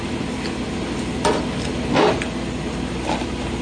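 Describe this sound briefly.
Handling noises: a few short sharp knocks and clicks as things are picked up and set down on a table.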